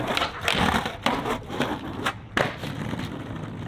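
Skateboard wheels rolling on concrete, with a scraping slide along a ledge and several sharp clacks of the board popping and landing.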